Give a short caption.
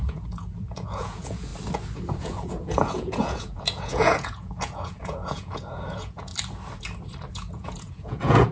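Close-up eating sounds: chewing and biting of fried chicken and pizza, with irregular crunches and mouth clicks.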